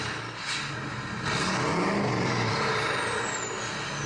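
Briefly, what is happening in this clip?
Ford Super Duty pickup's 6.7 Power Stroke turbo-diesel V8 on its stock exhaust, with the new exhaust tip not yet fitted, idling and revved repeatedly.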